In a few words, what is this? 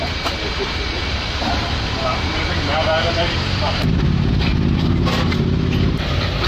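motorcycle engine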